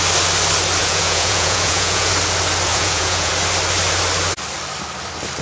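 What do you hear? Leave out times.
Motor boat running underway: a steady low engine drone under the rush of water and wind on the microphone.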